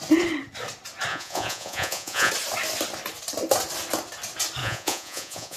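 Poodle puppy and another small puppy play-fighting on a hard floor: short whines and little vocal noises amid scuffling, with many small clicks and scrapes of claws and paws on the floor.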